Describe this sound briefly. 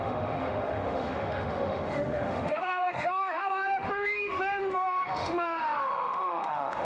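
Dirt-track ambience: a steady wash of race-car engine noise with a low hum and crowd babble.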